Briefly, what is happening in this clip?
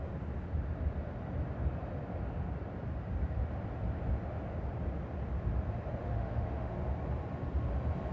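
Steady hum and rush of Shinkansen trains standing at a station platform, including the air-conditioning units of a stopped 500 series train.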